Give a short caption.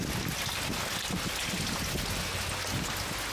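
Steady rain falling and tapping on nearby surfaces.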